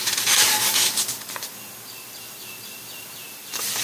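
Paper booklet pages rustling and being flipped by hand, with a sharp click about half a second in and more rustling near the end. Faint high chirping in between.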